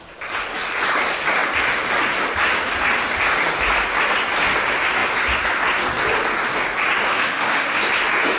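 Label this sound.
applause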